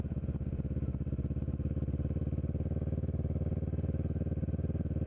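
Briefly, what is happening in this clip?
Kawasaki Ninja 650R's parallel-twin engine running at low riding speed.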